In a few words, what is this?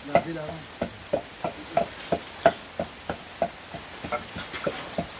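pot stirring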